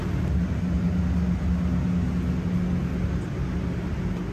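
Steady low mechanical hum and rumble of kitchen machinery, with an even whooshing noise over it.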